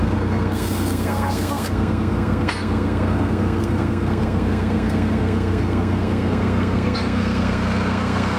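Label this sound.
air chuck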